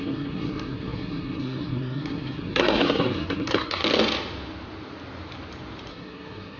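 Plastic parcel wrapping rustled and crinkled by hand in two loud bursts, about two and a half and three and a half seconds in, over a steady low mechanical hum.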